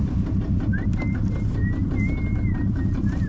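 A steady low rumbling noise with a high, wavering whistled tune over it, a string of short held notes that slide and step between a few pitches.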